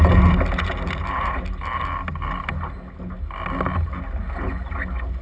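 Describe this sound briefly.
Water rushing and splashing against a Laser Radial dinghy's hull as it sails fast through choppy waves, with wind buffeting the microphone.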